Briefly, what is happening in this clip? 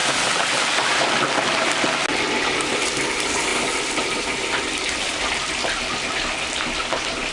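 Potato sticks deep-frying in a black iron pan of oil, a dense sizzle that slowly fades.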